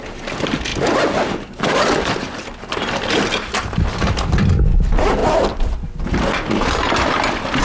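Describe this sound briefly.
Folding-kayak frame ribs clattering and knocking against each other as they are packed into a fabric bag.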